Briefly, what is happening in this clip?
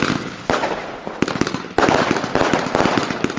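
Category 2 Blue Peony fireworks cake firing shot after shot: a rapid, steady string of sharp launch-and-burst bangs, each with a short decaying tail.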